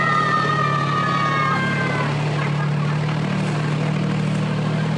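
Miniature railroad train running along its track, with a steady low engine drone. A high two-tone squeal slowly falls in pitch and stops about two seconds in.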